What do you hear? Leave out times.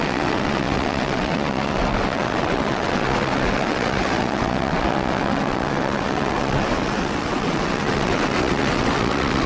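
Small ocean surf breaking and washing up a sandy beach: a steady rushing wash of waves.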